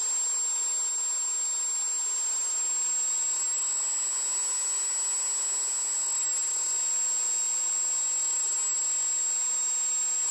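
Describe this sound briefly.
Home-built 66 mm model jet turbine engine running with a high whine over a rushing noise.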